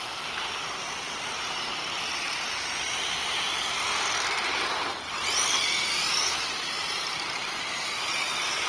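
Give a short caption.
1:10 scale electric RC cars driving around an asphalt track, their motors whining faintly and rising and falling in pitch over steady outdoor noise.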